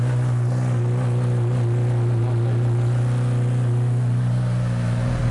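Honda CB1000R's inline-four engine idling steadily through an aftermarket Lextek exhaust, moments after a cold start, warming up.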